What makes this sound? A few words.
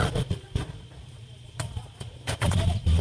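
rooster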